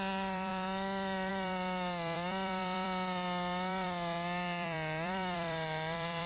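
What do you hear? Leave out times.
Farmertec G888 two-stroke chainsaw running at full throttle through a log, its high pitch sagging and recovering again and again as the chain bites under load.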